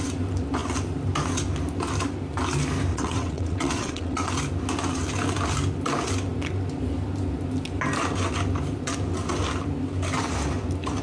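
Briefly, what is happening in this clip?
Wire balloon whisk stirring a thick melted butter, cocoa and brown sugar mixture in a stainless steel bowl, with irregular light clinks and scrapes of the wires against the metal. The sugar is being whisked until it dissolves. A faint steady low hum sits underneath.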